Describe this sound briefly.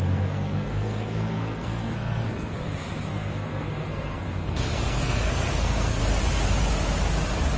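Street traffic noise with a vehicle engine's low rumble.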